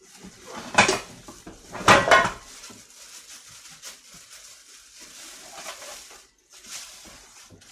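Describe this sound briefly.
Metal pots and pans clattering and knocking, with utensils clinking, as cookware is rummaged through and handled.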